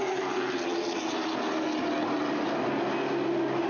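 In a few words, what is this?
race truck engine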